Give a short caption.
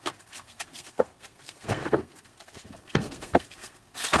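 A wooden bench frame and boards being handled and set up: a rapid, irregular series of knocks and clunks of timber against timber and the floor.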